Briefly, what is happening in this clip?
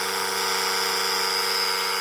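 The small electric air compressor built into a Stanley FatMax PowerIt 1000A jump starter runs with a steady hum while inflating a car tire.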